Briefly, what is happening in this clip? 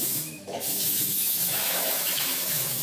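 Compressed-air gun on a shop air hose hissing in bursts.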